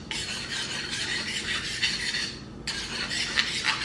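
A steel kitchen knife is drawn along a honing steel in long rasping strokes. There are short breaks between strokes, and a few light metallic rings near the end.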